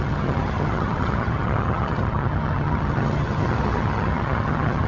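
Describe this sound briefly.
City street traffic: cars driving past one after another, a steady rush of engines and tyres.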